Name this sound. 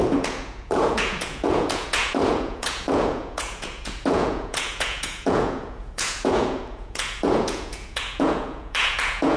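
hand clap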